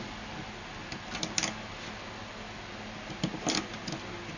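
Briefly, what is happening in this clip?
Tiny smartphone screws, tweezers and a precision screwdriver clicking and clinking as the screws are taken out and set down on a silicone work mat.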